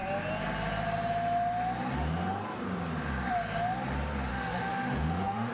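Mazda RF-CX Comprex diesel engine, with its pressure-wave supercharger, being revved, its pitch rising and falling a couple of times.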